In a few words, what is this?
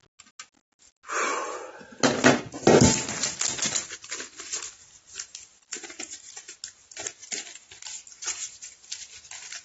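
plastic sheet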